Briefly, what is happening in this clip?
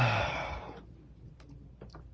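A person sighing.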